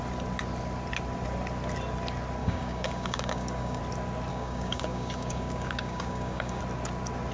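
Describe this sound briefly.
Young raccoons chewing and crunching dry kibble.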